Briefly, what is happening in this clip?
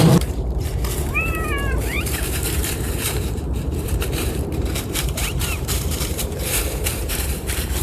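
Cats meowing again and again, short calls that fall in pitch, over the crunching of dry fallen leaves under their paws.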